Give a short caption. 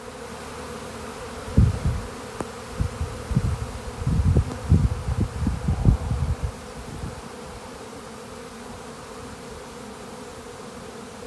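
Honeybee swarm in the air around its hive: a steady hum of thousands of bees in flight.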